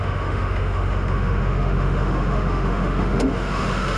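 Ford 6.0 Power Stroke V8 turbo diesel idling steadily, with a single short click a little over three seconds in.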